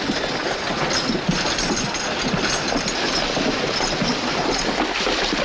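Horse-drawn wagons rolling: a steady clatter of hooves and rattling wooden wheels and harness.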